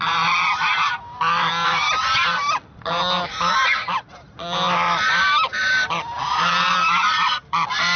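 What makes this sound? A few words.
goose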